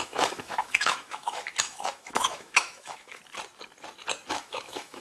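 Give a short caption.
Close-miked eating sounds: spaghetti in tomato sauce and a kielbasa sausage being bitten and chewed, a dense run of sharp, irregular wet mouth clicks.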